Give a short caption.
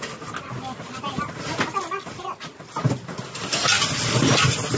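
Knocks and clatter of wooden table parts being handled and fitted together during assembly.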